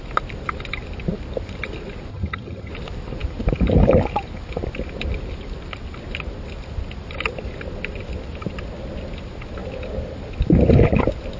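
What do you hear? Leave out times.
Underwater sound picked up by a waterproof action camera.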